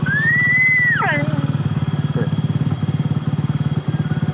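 Motorcycle engine idling steadily. About half a second in, a dog gives one long whine that rises and then falls away.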